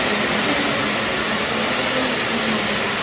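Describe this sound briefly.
Pulling-tractor engine running near full throttle under load as it drags a weight-transfer sled, its pitch wavering, with a high whistle above it that rises as the run begins.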